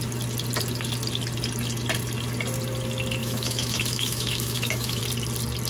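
Beef sizzling and crackling as it fries in a pan, over a steady low hum. The sizzle cuts off just before the end.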